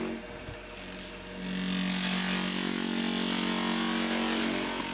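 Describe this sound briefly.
Wood lathe spinning a packing-foam pad on a 3/8-inch dowel while a sharp skew chisel cuts into the foam.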